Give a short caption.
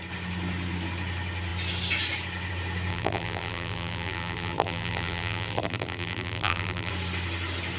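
A hand mixing crumbly ground chana dal and jaggery in a stainless-steel bowl: scattered light knocks and scrapes against the steel over a steady low hum.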